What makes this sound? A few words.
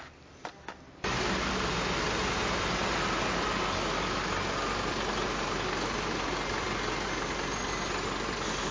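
traffic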